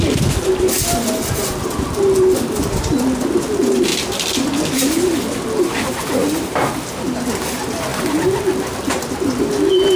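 Racing pigeons cooing in a loft, one low coo after another, with a few faint clicks and a short high beep about nine and a half seconds in.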